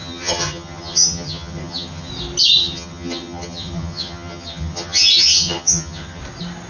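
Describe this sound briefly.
Salted duck eggs clinking against a perforated steel skimmer and against each other as they are scooped up, in several short sharp clicks. Small birds chirp repeatedly in the background.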